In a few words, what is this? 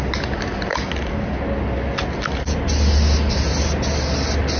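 water spray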